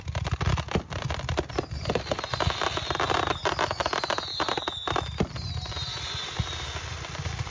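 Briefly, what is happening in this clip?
Fireworks display.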